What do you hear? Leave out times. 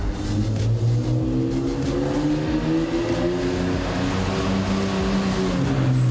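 Porsche 911 flat-six engine accelerating.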